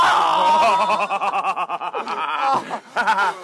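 A man yelling with a high, strained voice, breaking into loud laughter from several men with quick rhythmic pulses that die down about three seconds in.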